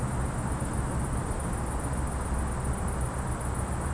Soundscapes > Urban
Street noise in 5.1 format
Urban street noise recorded in ambisonic format. Recoded into standard 5.1 format. The six-channel file has the following channel order: left, right, center, LFE, left surround, right surround. Recorded using a Rode NT-SF1 microphone and a ZOOM F8N Pro recorder.
atmo, background-sound, birds, cars, chirping, cicadas, houses, rustling, soundscape, suburb, summer